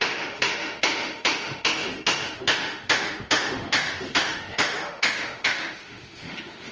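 Steady hammer blows, about two and a half a second, that stop about five and a half seconds in.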